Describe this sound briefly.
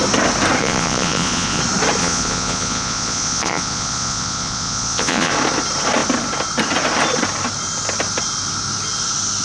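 Ride-on live steam miniature train rolling along the track: irregular clicks and clunks from the wheels and cars over the rail joints, over a steady high hiss.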